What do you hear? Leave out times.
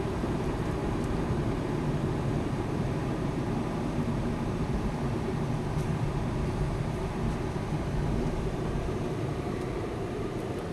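Car cabin rumble from driving behind a tractor and loader wagon.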